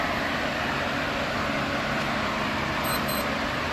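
Steady low hum and hiss of background room noise, with no distinct events.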